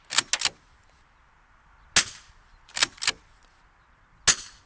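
Moderated .22 Long Rifle Blaser R8 rimfire conversion fired twice, about two and a half seconds apart: each shot is a short sharp crack with a brief tail. Between shots the straight-pull bolt clacks back and forward to chamber the next round, once just after the start and again about three seconds in.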